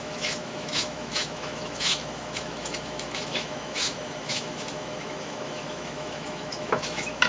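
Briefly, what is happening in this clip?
Irregular wet clicks, taps and squishes of a knife and hands working a raw conger eel fillet on a wooden cutting board.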